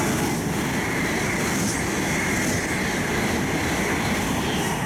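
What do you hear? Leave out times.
Tohoku Shinkansen bullet train approaching at high speed and passing beneath.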